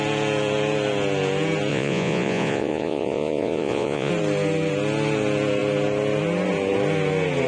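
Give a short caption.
Two-stroke chainsaw running at high revs while cutting into the base of a tree trunk, its engine pitch dipping and recovering several times as the chain bogs down in the wood.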